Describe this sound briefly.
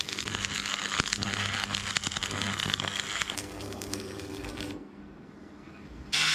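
Metalworking power tools in a series of short clips.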